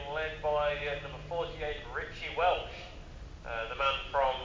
Jacksons Ln, Scarborough, UK - gold cup 2022 ... lightweight practice ...
the steve henshaw gold cup 2022 ... lightweight practice ... dpa 4060s on t-bar on tripod to zoom f6